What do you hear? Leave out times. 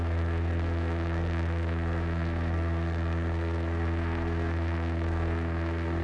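Light aircraft engine and propeller running steadily in cruise flight, heard from inside the cockpit as a loud, even drone that holds one pitch throughout.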